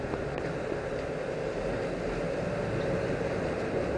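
Sportfishing boat's engines running under a steady rush of churning water along the stern, with one short sharp click about half a second in.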